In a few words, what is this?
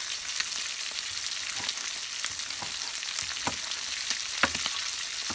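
knife chopping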